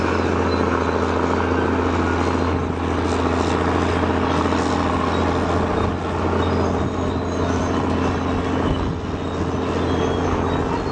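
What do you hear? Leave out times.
Engine of a vintage wheeled tractor hauling a loaded dump wagon, running steadily under load with a constant low note, with other heavy earthmoving machines running at the same time.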